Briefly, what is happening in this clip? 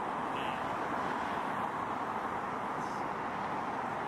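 Steady road traffic on a busy city street: an even rush of passing cars with no single vehicle standing out.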